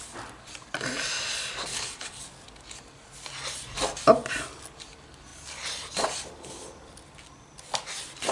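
Pages of a colouring book being turned and handled: a paper rustle about half a second in, then a few short flicks and taps of paper.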